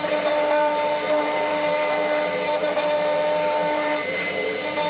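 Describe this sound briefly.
CNC router spindle with a small engraving cutter machining brass: a steady whine with several tones that come and go over a cutting noise.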